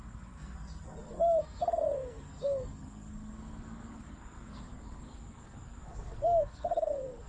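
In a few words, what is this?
dove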